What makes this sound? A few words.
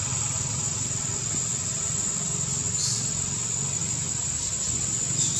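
vehicle engine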